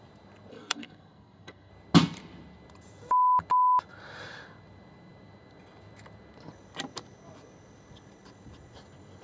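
A paint tin popping in the sun, one sharp loud pop about two seconds in, followed a second later by two short steady censor bleeps edited over the audio. A couple of small clicks near the middle come from crocodile clips being handled on the battery terminals.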